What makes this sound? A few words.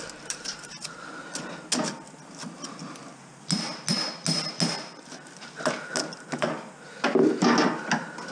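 metal tool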